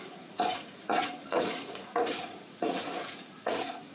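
Wooden spatula stirring and knocking against a non-stick kadai, about two strokes a second, each stroke leaving a short ring from the pan. Crumbled badi (sun-dried lentil dumplings) are roasting in hot oil.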